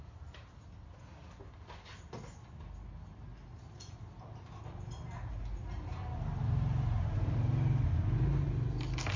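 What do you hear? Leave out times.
Scattered light clicks and small metallic jingles.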